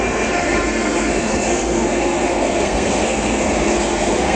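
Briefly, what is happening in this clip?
Indian Railways WAP-7 electric locomotive horn sounding a long steady multi-note blast.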